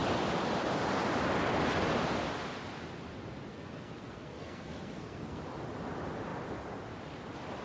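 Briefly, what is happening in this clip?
Wind gusting across the microphone.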